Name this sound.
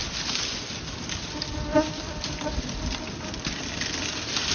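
insect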